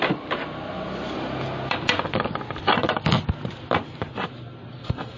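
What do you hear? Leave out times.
Irregular clinks and knocks of a metal spoon against a ceramic coffee mug as the mug is handled, a few of them ringing briefly, mixed with bumps from the phone being moved.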